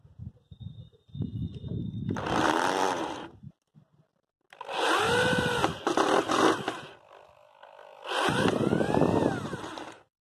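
Corded electric drill driving screws into a wooden plank, with three short runs. In each run the motor whine rises and falls in pitch as the trigger is worked. Light handling clicks come before the first run.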